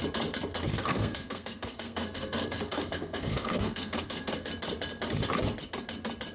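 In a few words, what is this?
hit-and-miss engine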